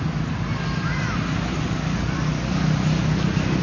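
A steady low engine hum, with a few faint short high chirps about a second in.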